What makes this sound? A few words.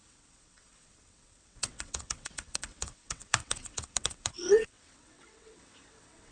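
laptop keyboard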